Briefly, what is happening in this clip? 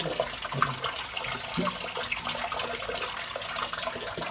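Water from a tap running into a plastic bucket, with splashing as a dog is washed.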